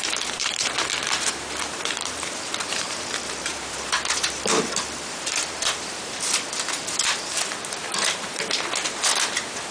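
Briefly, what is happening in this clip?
Foil booster-pack wrapper crinkling and tearing as a Yu-Gi-Oh card pack is opened, in irregular sharp crackles.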